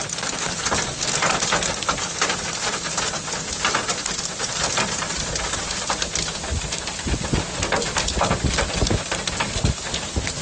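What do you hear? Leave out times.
Hail and rain pelting the ground: a dense, steady patter of many small hits.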